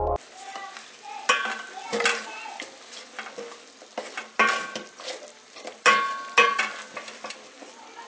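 A wooden spoon stirring chunks of beef in an aluminium pot, knocking and scraping against the metal sides, with a brief ringing after the harder knocks. A steady sizzling hiss runs underneath.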